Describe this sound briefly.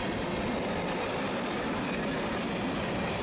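Freight cars of a BNSF mixed freight train rolling past close by: a steady, loud rolling noise of steel wheels on the rails, with faint high-pitched wheel squeal over it.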